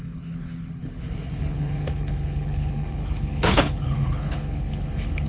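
Boat's air-conditioning units starting up as their panel buttons are pressed: a steady low hum that grows louder about one and a half seconds in, with sharp push-button clicks and a short scrape near the middle.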